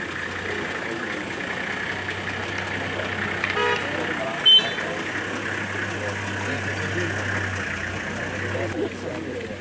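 A vehicle engine running steadily under background voices, with a brief horn-like tone about three and a half seconds in and a short, sharp loud sound about a second later.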